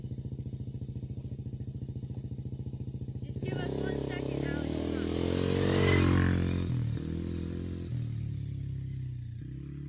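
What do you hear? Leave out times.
A 110 cc quad's engine idling.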